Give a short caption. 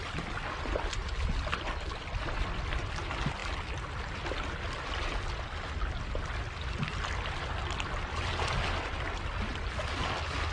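Small harbour waves washing and splashing over a low rock ledge, a steady rushing wash, with a constant low rumble underneath.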